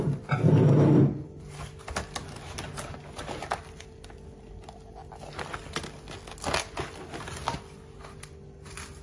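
Plastic cling film crinkling as it is stretched and smoothed by hand over a glass baking dish, with one louder rustle about half a second in and scattered crackles after.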